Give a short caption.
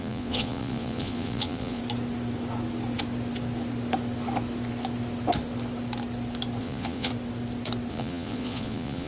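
Small metal clicks and clinks as aluminum suppressor K-baffles are handled and fitted together one after another, irregularly spaced, with a few louder clicks. A steady low hum runs underneath.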